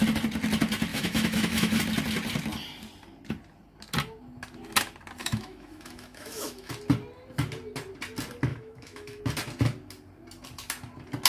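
Dyson vacuum cleaner running with a steady hum and hiss for about four seconds, then switching off. Scattered light clicks and taps follow.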